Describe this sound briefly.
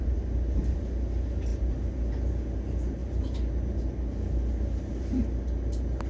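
Mugunghwa-ho passenger train running along the line: a steady low rumble with faint, irregular ticks now and then.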